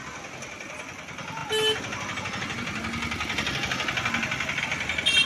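Traffic passing close by: a vehicle engine runs with a fast, even pulsing. Two short horn honks come about one and a half seconds in and again near the end.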